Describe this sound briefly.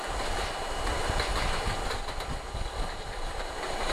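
An R32 subway train running along an elevated steel structure: a steady rumble of wheels on rail, with repeated clickety-clack clicks as the wheels cross rail joints and a faint steady high whine above it.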